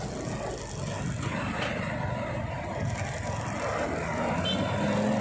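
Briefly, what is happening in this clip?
Road traffic noise on a city street.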